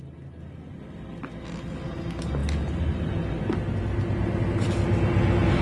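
Low rumbling drone swelling steadily louder, with scattered faint clicks and crackles on top: the opening swell of a dark film-score cue.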